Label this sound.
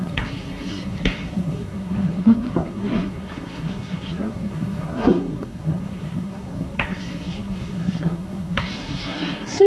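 chalk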